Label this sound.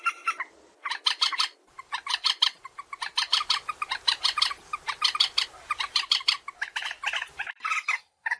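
moorhen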